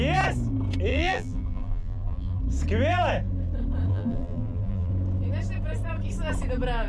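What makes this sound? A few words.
car engine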